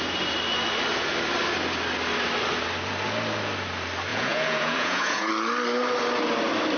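McLaren 720S's twin-turbo V8 running low and steady, then revving up about three and a half seconds in as the car pulls away, its pitch rising quickly and the sound getting louder.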